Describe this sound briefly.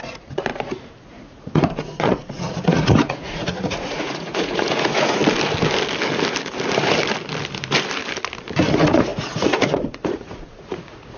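Plastic packaging crinkling and rustling as a camcorder is handled and unwrapped from its plastic bag.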